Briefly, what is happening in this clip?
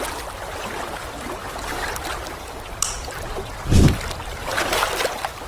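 Dental suction tip slurping and gurgling saliva and water in the mouth, swelling and fading in waves.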